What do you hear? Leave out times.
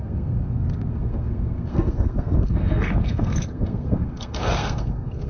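Wind rumbling on the microphone, with scattered short metallic clicks and clanks of hand tools and climbing gear against the steel tower and dish mount.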